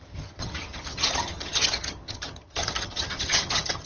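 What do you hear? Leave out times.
Foil wrapper of a Panini Donruss basketball trading-card pack crinkling and tearing as it is ripped open and the cards are pulled out, along with cards being flipped through by hand.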